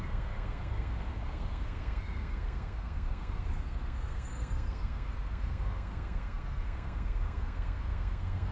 At the temporary sound park exhibition with installation works of students as part of the Fortress Hill project. Here the sound of screams created with the students during the workshop and then arranged for the installation coming out of concrete tube at the park. In the break beween the screams and in the background traffic, birds and city noise.
Soundmap Fortress Hill//: Cetatuia - topographic field recordings, sound art installations and social ambiences